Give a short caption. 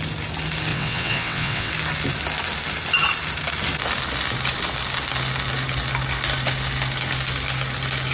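Egg-coated eggplant frying in hot oil in a nonstick pan, a steady sizzle. A couple of sharp clicks come from a metal spoon against the pan.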